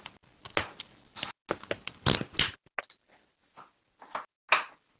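Handling noise: a scattering of taps, knocks and short rustles, with a sharp knock about two and a half seconds in as the loudest.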